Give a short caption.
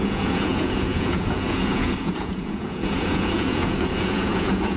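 Caterpillar 320D excavator's diesel engine running steadily as the machine travels on its steel tracks, the track links clattering over gravel.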